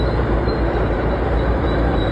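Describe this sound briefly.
Bulldozer's diesel engine running steadily with a low pulsing rumble as it tows freight cars along the track, while a thin high-pitched wheel squeal from the cars comes and goes.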